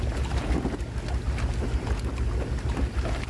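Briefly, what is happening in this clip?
Fish thrashing and splashing in a net drawn into shallow water, with scattered sharp splashes as fish are grabbed and tossed into plastic baskets, over a steady low rumble.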